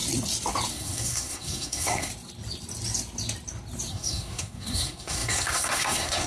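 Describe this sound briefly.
Dogs giving a few short, grunting vocal sounds.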